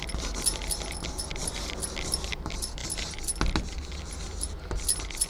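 Chalk writing on a chalkboard: irregular light taps and scratches as letters are formed, with a sharper tap a little past the middle.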